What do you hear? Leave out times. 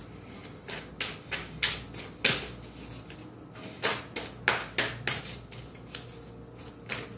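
A deck of oracle cards being shuffled by hand.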